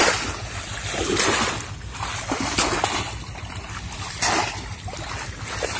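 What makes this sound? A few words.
water splash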